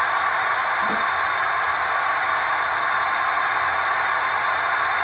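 HO scale model diesel locomotive running slowly across a turnout's powered frog, giving a steady, even mechanical sound that does not falter, so the frog is feeding it power.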